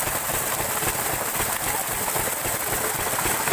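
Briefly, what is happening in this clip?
A diesel-driven irrigation pump set at work: a steady rush of water gushing from the pump's outlet pipe into a concrete tank, over the steady running of the stationary diesel engine.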